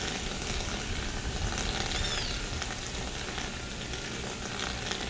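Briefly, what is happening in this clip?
Wind outdoors: a steady hiss.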